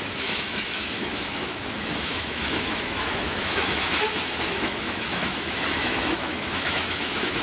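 Freight train cars rolling past: a steady rumble of steel wheels on the rails, with clicking as the wheels cross rail joints.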